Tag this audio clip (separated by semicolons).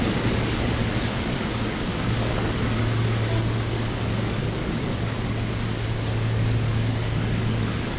birds; Bog; Countryside; Field; lake